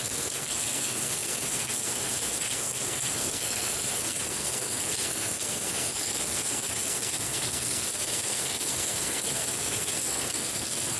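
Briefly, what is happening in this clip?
Heavy rain falling steadily onto a balcony's plank decking and glass railing panels: an even, unbroken hiss of countless drops.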